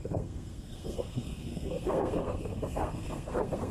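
Loaded lorries passing on a highway: diesel engines running and tyres on the road make a steady low rumble, with uneven louder surges, the strongest about two seconds in.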